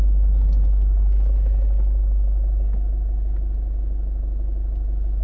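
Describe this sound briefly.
A 2005 Kia Sportage's engine idling, heard inside the cabin as a steady low rumble, with scattered clicks from switches and handling.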